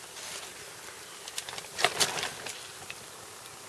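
Soft rustling and scraping of fingers working through loose garden soil, with a few short sharp scrapes, the loudest about two seconds in, over a faint steady hiss.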